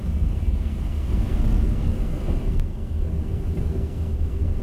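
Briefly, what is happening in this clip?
Steady low rumble of an Amtrak Southwest Chief passenger train in motion, heard from inside the passenger car: wheels running on the rails and the car's running noise.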